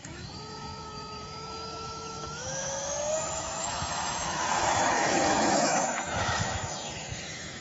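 Electric ducted fan of a foam RC Viper Jet (55 mm, 12-blade) whining at full throttle on its takeoff run. The pitch steps up about two and a half seconds in, the whine grows louder to a peak about five and a half seconds in, then fades with a falling pitch as the jet climbs away.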